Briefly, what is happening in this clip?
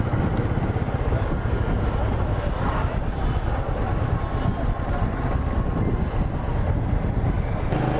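Motorcycle riding in traffic: a steady engine and low wind rumble.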